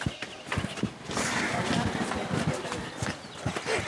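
Scuffle: irregular knocks, thuds and scuffing footsteps as people grapple, with brief voices among them.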